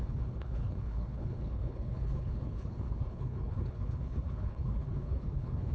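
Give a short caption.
Steady low rumble of idling road traffic heard from inside a stopped car, with a few faint clicks.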